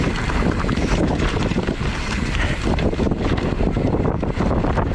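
Wind buffeting the microphone over a constant clatter and rattle from a mountain bike riding fast down a rough, rooty and rocky trail.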